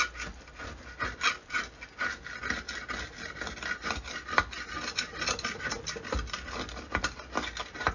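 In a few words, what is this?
filing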